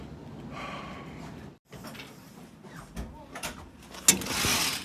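Sliding door opening: a sharp click about four seconds in, then a short rushing slide, after a few lighter clicks and knocks.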